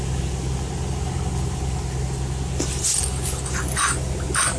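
Soft cake being pushed out of a flexible silicone mould by hand: a few short rustles and scrapes in the last couple of seconds, over a faint steady low hum.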